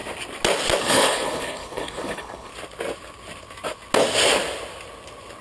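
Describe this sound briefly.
Pistol shots from a handgun at a practical shooting match.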